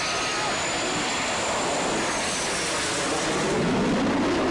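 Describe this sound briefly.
Blue Angels F/A-18 Hornet jets passing low overhead on landing approach, one after another.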